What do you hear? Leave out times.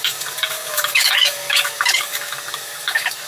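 Lawn tractor front tire being forced onto a steel rim by hand with a screwdriver as a lever: the rubber bead scrapes and rasps against the rim edge, with small clicks of the tool.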